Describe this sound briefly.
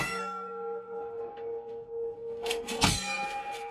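Gunshots at steel targets, each hit leaving the plates ringing with clear bell-like tones that carry on between shots.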